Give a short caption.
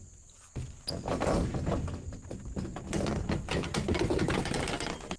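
BMX bike tyres rolling on a ramp.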